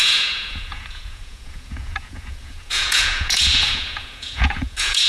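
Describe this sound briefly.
Indoor airsoft skirmish: many sharp snaps and taps of airsoft guns firing and BBs hitting plywood and cardboard barriers, with heavy footfalls and thumps. Several louder bursts of noise and some shouted voices are mixed in.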